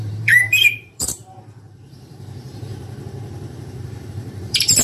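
Chestnut-capped thrush (anis kembang) singing loud, sharp whistled phrases of quick sweeping notes: one burst about half a second in and another near the end. A short click follows the first burst, over a steady low hum.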